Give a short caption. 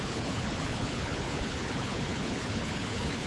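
Waterfall: a steady, loud rush of falling water.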